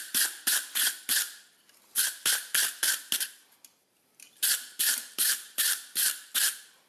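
Hand wire brush scrubbing a hot metal bottle opener on the anvil face in quick back-and-forth strokes, about three a second, brushing it clean. The brushing comes in three runs, broken by short pauses at about two and four seconds in.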